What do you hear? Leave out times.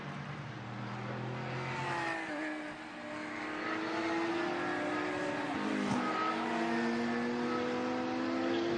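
GT racing cars passing one after another at speed, their engines rising and falling in pitch through gear changes.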